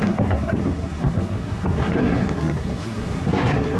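Aerial firework shells bursting in quick succession: a continuous deep rumble of overlapping booms, with sharper cracks and crackle among them and a cluster of them about three and a half seconds in.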